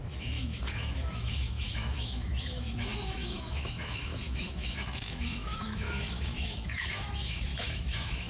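Small birds chirping in the background, with a rapid run of short, high, falling chirps in the middle, over a low steady hum. Two sharp crackles cut in, the loudest sounds, a little after the middle and again about two seconds later.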